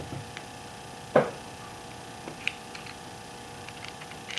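Scattered small clicks and taps of a Tippmann 98 paintball gun's metal valve housing and valve parts being handled in the fingers, with one louder knock about one and a half seconds in.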